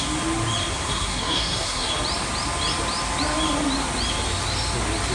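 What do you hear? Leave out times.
Birds calling in tall forest trees.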